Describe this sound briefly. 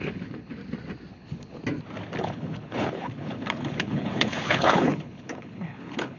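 Rustling and scraping of canvas decoy bags and plastic goose decoys being handled and unloaded from a pickup truck bed, with scattered clicks and knocks.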